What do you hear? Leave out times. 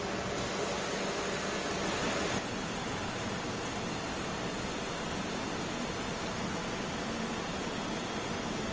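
Steady rushing noise with a low hum from electric multiple-unit trains at a station platform.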